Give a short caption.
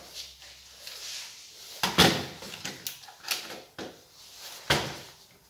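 Irregular knocks, clicks and scrapes of a plastic toy Husqvarna 550XP Mark II chainsaw being handled on a wooden workbench while a screwdriver turns a screw in its housing.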